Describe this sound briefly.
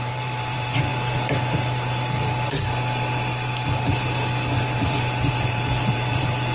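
A 3D-printed plastic part being pried off a 3D printer's build plate with a blade.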